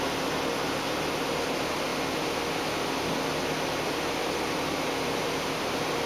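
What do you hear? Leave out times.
Campbell vertical CNC grinder running with coolant spraying inside its enclosure: a steady rushing noise with a faint hum through it.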